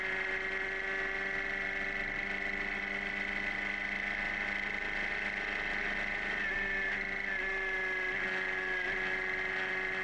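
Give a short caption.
Suzuki GSR600 motorcycle's inline-four engine running at speed with a high, steady note.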